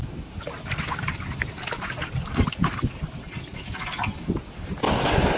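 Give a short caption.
Water sloshing and splashing in a metal wok as meat is washed by hand, with irregular clicks and knocks.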